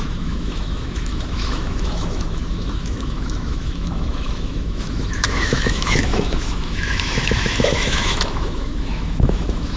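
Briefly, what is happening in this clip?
Steady low rumble of wind buffeting the microphone outdoors.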